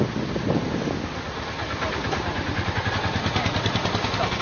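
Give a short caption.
A vehicle engine running, with voices in the background.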